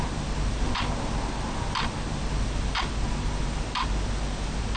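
Wooden-cased analog alarm clock ticking faintly, one sharp tick each second.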